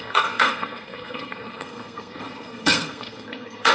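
Metal ladle and spatula clanking against an aluminium cooking pot and its lid: five sharp knocks, two just after the start, one about three seconds in and two near the end.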